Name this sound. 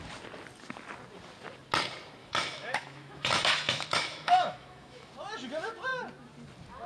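paintball marker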